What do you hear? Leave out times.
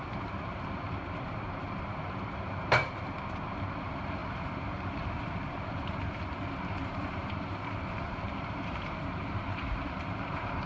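Steady hiss of a frying pan of cream sauce cooking on a gas hob. A few sharp knocks break it.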